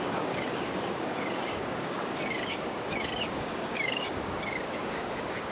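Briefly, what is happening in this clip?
Steady surf of small waves breaking on a sandy beach.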